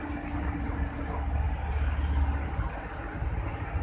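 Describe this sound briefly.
Low, steady engine rumble of a vehicle heard from inside its cab while it moves slowly in traffic, swelling a little at times, with a few faint clicks.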